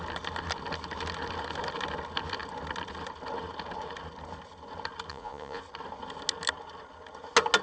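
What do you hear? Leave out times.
Ride noise picked up by a camera moving along a snowy forest track: a steady rumble of tyres, rattle and wind on the microphone.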